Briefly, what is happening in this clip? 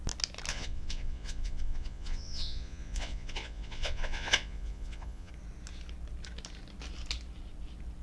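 Close-miked crinkling and rustling of jelly bean packaging being handled, with scattered small clicks as a bean is picked out and eaten.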